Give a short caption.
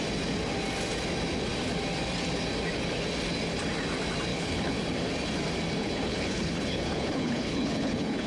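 A freight train of empty tank cars rolling past steadily, its steel wheels running on the rails.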